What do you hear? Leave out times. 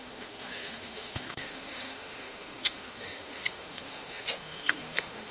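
Steady high-pitched drone of forest insects, with scattered small clicks and smacks from people chewing chicken.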